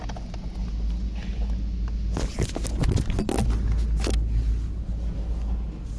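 A mobile phone falling from a hand inside a car and knocking against the interior: a quick run of knocks and clatters starting about two seconds in, loudest a second later, followed by lighter rubbing and handling, over a low steady hum.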